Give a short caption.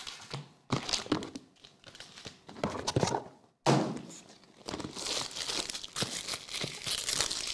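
Plastic shrink-wrap being torn and peeled off sealed trading-card boxes, crinkling in several long stretches, with short knocks as the cardboard boxes are handled.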